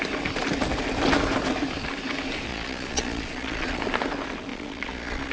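Mountain bike rolling over a dirt and gravel trail: tyres crunching, the bike rattling with scattered sharp clicks of stones and parts, over a steady hum and a low rumble of wind on the microphone.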